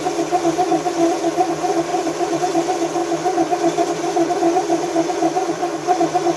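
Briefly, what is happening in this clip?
Small benchtop metal lathe running with its chuck spinning as the tool turns a steel part, its motor and gearing humming steadily.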